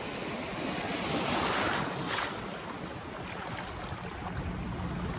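Sea water washing around, with the water noise swelling and splashing about one and a half seconds in.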